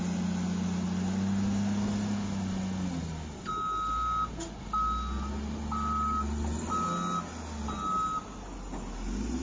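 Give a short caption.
Caterpillar 950H wheel loader's diesel engine running and revving up and down as the machine works.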